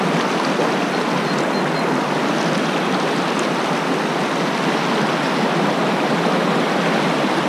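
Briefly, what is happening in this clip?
Steady rush of a shallow river flowing over and around rocks in a riffle.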